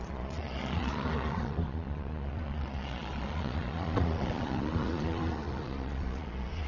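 A few short squirts of water from a trigger spray bottle into cupped hands, each a brief hiss, over a steady low rumble.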